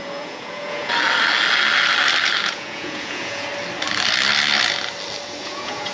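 Corded power drill boring into the ceiling at a metal mounting bracket, in two bursts of about a second and a half and a second, with a steady whine continuing between them.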